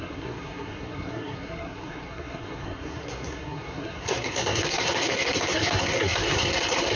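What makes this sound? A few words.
sewing machine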